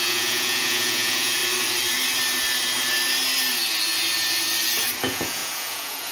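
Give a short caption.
Ryobi angle grinder with a cut-off disc cutting through a ball joint welded to a stub axle: it comes up to speed at once and runs loud and steady with a high whine.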